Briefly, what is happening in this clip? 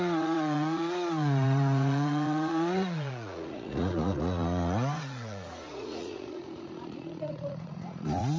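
Two-stroke chainsaw cutting into the base of an anjili tree trunk.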